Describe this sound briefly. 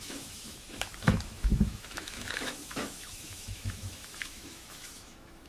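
A person eating close to the microphone: irregular crunchy bites and chewing.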